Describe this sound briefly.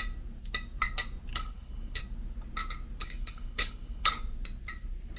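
Balisong (butterfly knife) being flipped: the handles and blade knock and clink together in quick, irregular metallic clicks, each with a short ring.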